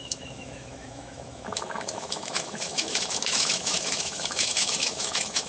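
A pot of mung bean and sponge gourd soup boiling hard over a wood fire, bubbling and popping. The popping starts about a second in and grows busier.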